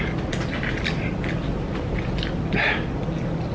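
Person eating spicy chicken wings: scattered chewing and mouth clicks and smacks, with one short, sharp breath drawn through the mouth nearly three seconds in, the kind of reaction a very hot sauce brings.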